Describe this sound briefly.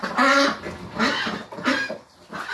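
Domestic ducks quacking as they feed.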